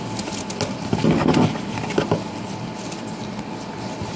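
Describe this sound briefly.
Ribbon rustling and sliding as a bow is untied and pulled off a cardboard gift box, with scattered light taps and knocks from handling the box.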